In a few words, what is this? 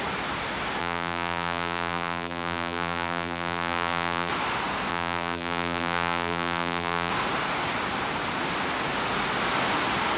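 bow wave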